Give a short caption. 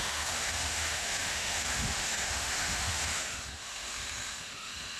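Einhell Herocco 18V brushless cordless rotary hammer boring into reinforced concrete with a masonry bit, hammering continuously.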